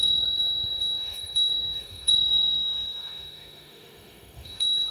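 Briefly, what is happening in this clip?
Japanese wind bells (fūrin) tinkling and ringing steadily, struck again and again by their clappers.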